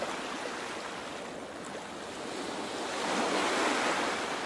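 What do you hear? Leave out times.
Ocean surf: waves washing in and drawing back.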